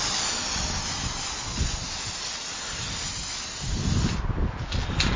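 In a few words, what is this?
spray can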